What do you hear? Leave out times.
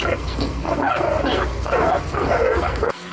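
Meerkat pups growling and squabbling as they feed, a dense, busy run of small animal sounds.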